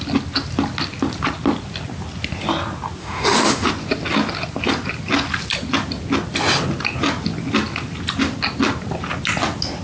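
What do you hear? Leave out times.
Close-miked chewing of braised aged kimchi and pork with rice: quick, wet mouth clicks and smacks in steady succession.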